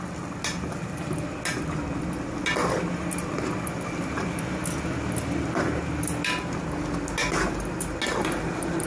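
A steel spoon stirring chicken and gongura curry in a metal pot, scraping through the curry and knocking against the pot every second or so.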